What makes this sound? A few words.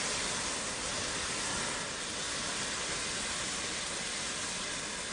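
sizzling pot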